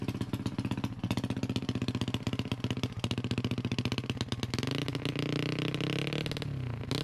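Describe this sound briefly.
Single-cylinder four-stroke Yamaha Jupiter engine in a custom dirt bike, running through an aftermarket slip-on exhaust: it idles.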